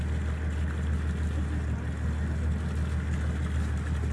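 Motorboat engine running with a steady low drone, unchanging throughout.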